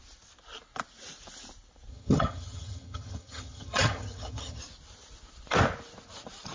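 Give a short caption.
Chopping on a cutting board.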